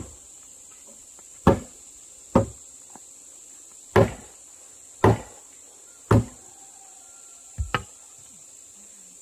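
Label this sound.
hammer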